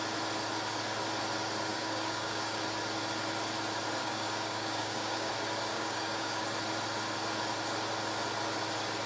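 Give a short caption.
Home-movie film projector running: a steady motor-and-fan whir with a constant hum, unchanging throughout.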